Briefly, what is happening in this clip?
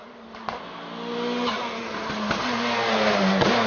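Two hillclimb race cars, one after the other, accelerating hard up the course. Each engine revs up through the gears, its pitch climbing and dropping back at each quick upshift, with sharp cracks at some of the shifts. There is a brief quieter gap between the two cars.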